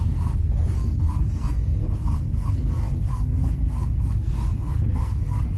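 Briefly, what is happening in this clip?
Paintbrush dry-brushing on paper.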